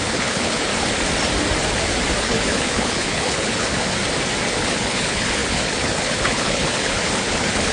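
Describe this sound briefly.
Small mountain stream cascading down a rocky slope: a steady, even rush of running water.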